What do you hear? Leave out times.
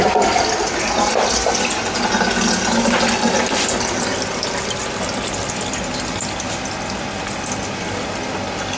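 Rinse water draining out of a 1961 Electrolux Dishmaid tabletop dishwasher through its opened drain valve and hose, splashing steadily into a stainless steel sink.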